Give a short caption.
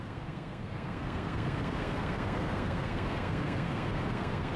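Rushing river whitewater around a raft.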